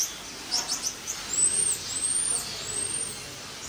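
Red-handed tamarin calling with very high-pitched sounds: quick short chirps, then three thin arched whistles in the second half.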